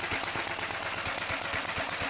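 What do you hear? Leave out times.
Lister D single-cylinder stationary engine, radiator-cooled, running steadily with an even, rapid exhaust beat.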